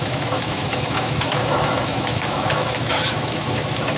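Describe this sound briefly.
Vegetables frying on a Blackstone flat-top griddle, sizzling steadily, with scattered short scrapes and taps of a metal spatula on the steel griddle top as fried rice is scraped off.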